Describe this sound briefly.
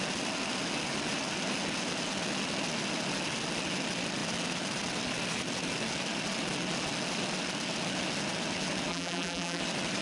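Steady rushing of wind and road noise picked up by a handlebar-mounted camera on a road bike riding at speed on asphalt.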